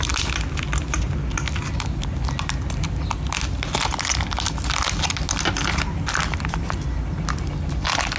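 A foil-and-plastic blister packet being torn open and crinkled by hand: a run of irregular crinkles and crackles, with louder ones about three and a half, four and a half and eight seconds in.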